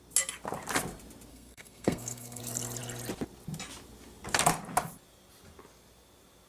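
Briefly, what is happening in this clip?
Ice cubes clinking and knocking against a drinking glass.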